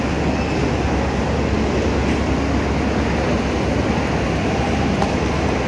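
Steady, even background noise of a busy open-air space, with no single clear source, and a small click about four and a half seconds in.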